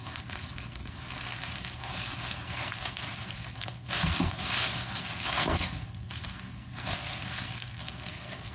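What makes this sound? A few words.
tissue paper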